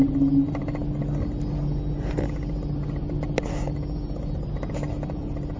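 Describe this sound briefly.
A steady machine hum over a low rumble.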